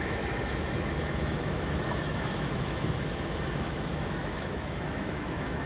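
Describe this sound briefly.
Scania R440 truck's diesel engine idling steadily, heard from inside the cab.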